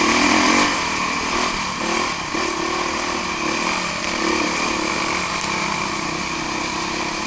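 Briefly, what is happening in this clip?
Dirt bike engine running on a trail, its pitch rising and falling with the throttle, with several sharp knocks.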